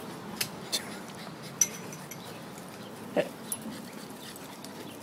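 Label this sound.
dog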